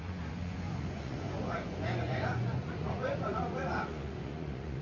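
A steady low motor hum, with indistinct voices from about one to four seconds in.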